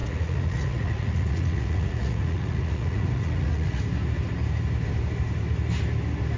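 Steady low rumble of a moving express train, heard inside the passenger carriage, with a faint steady whine above it and a few light ticks.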